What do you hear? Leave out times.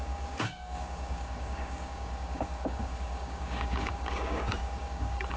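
Several knocks and bumps.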